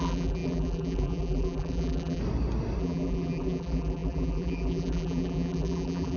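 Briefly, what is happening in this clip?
A frozen-meal vending machine aboard a ferry: a few clicks and a short beep as a meal is bought.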